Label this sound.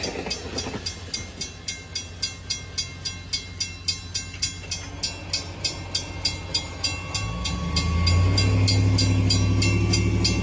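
train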